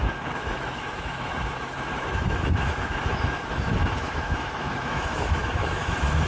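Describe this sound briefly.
A vehicle engine idling faintly as a low steady hum.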